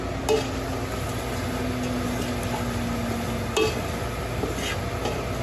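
A spoon stirring flour into butter and onions in a pot on the stove, a roux cooking with a low sizzle. The spoon knocks sharply against the pot twice, about half a second in and near four seconds in, with a few lighter taps after.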